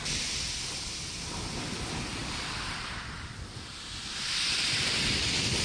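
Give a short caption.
Surf breaking and washing up a pebble beach.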